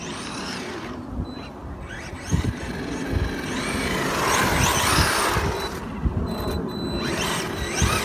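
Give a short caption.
Maverick Strada RX radio-controlled car driving on tarmac: its electric motor and gears whine, rising and falling in pitch as it speeds up and slows, over tyre noise, with a few sharp knocks.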